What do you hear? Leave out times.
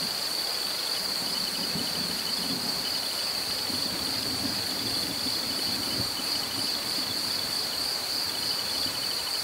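Crickets chirping steadily.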